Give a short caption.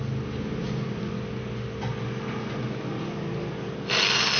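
Electric drill driving self-tapping screws through a metal roller bracket into an aluminium door frame.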